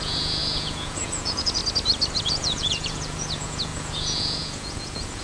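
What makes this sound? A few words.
locomotive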